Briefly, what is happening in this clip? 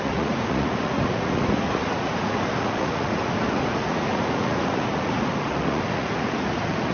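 Ocean surf breaking and washing up onto a beach: a steady rushing wash of waves.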